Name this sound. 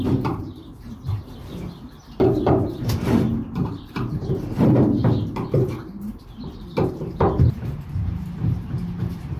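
knocks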